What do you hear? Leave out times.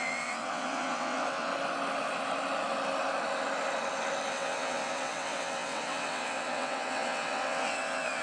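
Electric motors and hydraulic pump of a radio-controlled Liebherr 956 model excavator whining steadily as it works its boom.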